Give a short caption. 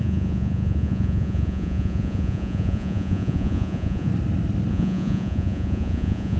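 All-terrain vehicle engine running under load off-road, a steady low rumble that rises and falls in pitch as the throttle is worked.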